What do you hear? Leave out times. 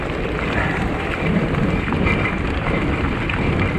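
Bicycle tyres running over a wet, slushy track, with wind buffeting the handlebar microphone and a few knocks as the bike jolts over rough ground.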